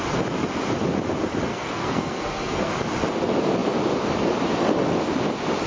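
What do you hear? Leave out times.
Heavy storm surf breaking and washing up the shore, with wind buffeting the microphone.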